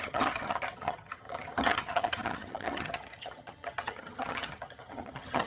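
Ice and a metal spoon clinking and rattling against a stemmed glass of iced plum soda, stirred hard and fast.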